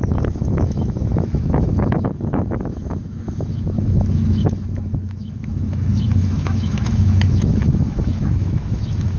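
Wind buffeting a phone's microphone, a steady low rumble, with a few scattered sharp taps such as footsteps on a concrete path.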